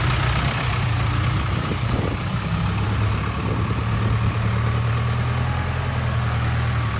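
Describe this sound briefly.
Case 580K backhoe loader's diesel engine idling steadily.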